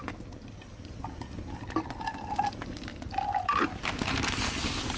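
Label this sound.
campfire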